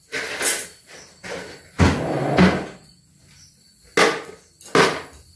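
Kitchen clatter: a run of knocks as plastic storage jars of biscuits are taken out and handled, with two sharp knocks near the end.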